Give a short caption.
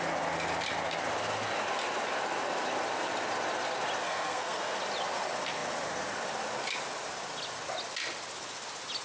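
Outdoor ambience.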